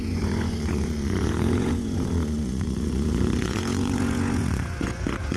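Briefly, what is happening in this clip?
ATV engine revving in repeated surges, its pitch rising and falling with each burst of throttle as the quad ploughs through deep snow.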